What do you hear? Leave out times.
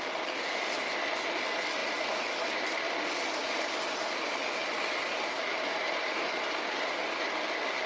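Wood lathe running while a hand-held chisel cuts into a spinning maçaranduba hardwood blank: a steady scraping rush of wood being shaved over the hum of the lathe.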